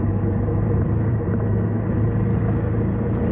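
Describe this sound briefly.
TVS XL100's single-cylinder four-stroke engine running steadily at an even, low pitch.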